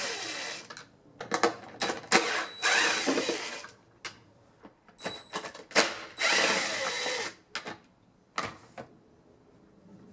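Cordless power screwdriver with a Torx bit backing screws out of a plastic leaf-blower cover, whirring in three runs of a second or more, with short clicks and taps between them.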